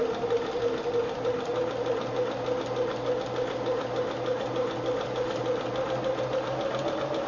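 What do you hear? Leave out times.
Electric sewing machine stitching a hem.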